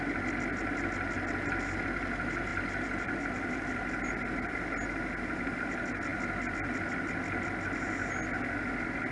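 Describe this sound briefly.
Powerboat engines idling steadily, an even drone with no revving.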